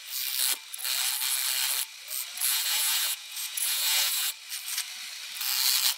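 Parting tool cutting a groove into a spinning wooden blank on a wood lathe: a faint, hissy scraping that comes and goes in short strokes of about a second each.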